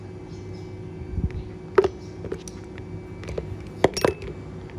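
Beads and a wire loop handled between the fingers: a few short sharp clicks and taps, with a quick cluster of clicks about four seconds in, over a faint steady hum.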